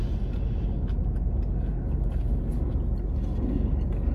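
Low, steady rumble inside a parked car, with a few faint scattered clicks.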